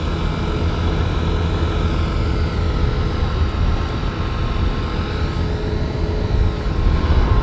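Large diesel farm tractor engine running steadily at a constant speed, a continuous even drone.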